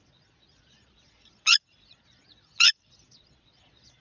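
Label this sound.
lapwing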